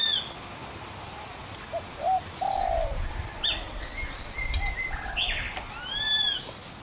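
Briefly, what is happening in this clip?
Forest ambience: an insect's steady high buzz with birds chirping now and then.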